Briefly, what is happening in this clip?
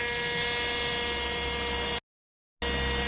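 Raptor 30 RC helicopter hovering and flying low: its small .30-class nitro glow engine and spinning rotors make a steady, high, many-toned whine at an even pitch.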